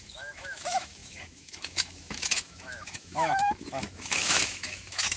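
A metal digging tool strikes and scrapes into stony soil and dry pine needles at a burrow mouth, giving a series of irregular sharp knocks and rustles.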